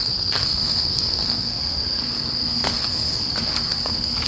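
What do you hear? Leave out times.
Steady high-pitched insect chorus of crickets in late-summer woods, with faint soft footsteps on leaf litter.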